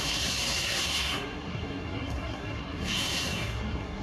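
Two short bursts of hiss, the first about a second and a half long and the second just under a second near the end, over a steady low hum of bench equipment.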